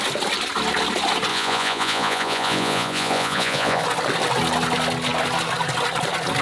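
A thick stream of soda pouring from a large plastic jug into a big hollow container, a steady gushing and splashing of liquid.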